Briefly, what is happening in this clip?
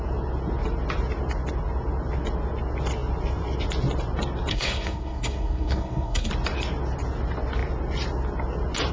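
Tarot cards being handled and laid down on a cloth-covered table: scattered soft card snaps and taps.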